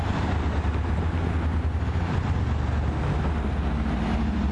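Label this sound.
crossing bell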